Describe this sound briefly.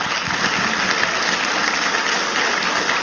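Audience applauding.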